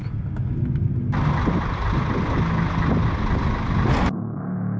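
Diesel engine of a semi-truck running at low speed as it manoeuvres. About a second in, a loud steady hiss covers it for about three seconds. Near the end the sound cuts abruptly to a quieter engine.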